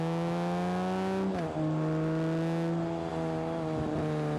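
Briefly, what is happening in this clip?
BMW K1600GT's inline six-cylinder engine under power, its exhaust note boosted in the recording.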